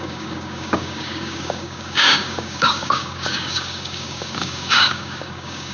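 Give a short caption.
A person's short, sharp gasping breaths, about four or five over the stretch, with a few faint clicks and a steady low hum between them.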